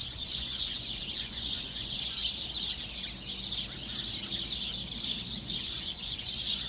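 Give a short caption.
Many birds chirping at once in a dense, unbroken chatter of short high calls from a citrus tree.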